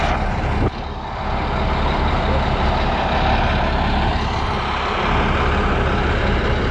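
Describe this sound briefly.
Crawler bulldozer's diesel engine running loud and steady under load as it pushes soil, its note shifting a little as it works.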